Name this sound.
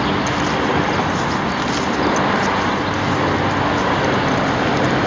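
ambience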